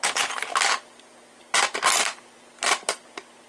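Small metal tools rattling and clinking inside a clear plastic tub as a hand rummages through them, in three short bursts.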